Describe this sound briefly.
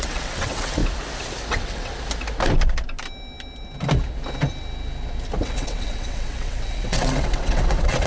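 Inside the cabin of a moving Jeep Wrangler: a steady low rumble of engine and road, really noisy, with knocks and rattles from the car.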